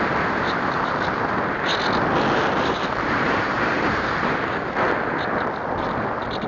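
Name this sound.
wind noise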